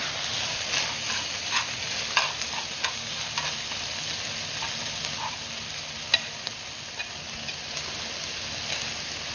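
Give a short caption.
Beef and vegetables sizzling steadily on a hot tabletop grill pan as they are turned with metal chopsticks, with small clicks of utensils against the pan.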